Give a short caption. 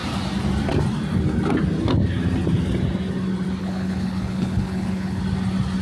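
Car door handle and latch clicking and knocking as the Toyota Corolla Altis's rear door is opened.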